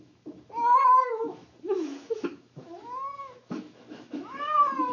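Tabby cat being bathed, standing wet in the bathwater and held, meowing in protest: three long, drawn-out meows, each rising and then falling in pitch, the first the loudest.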